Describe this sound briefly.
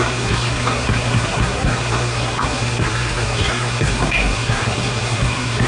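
Apple Pencil tip tapping and clicking on an iPad's glass screen in quick, irregular strokes while handwriting, over a steady low hum.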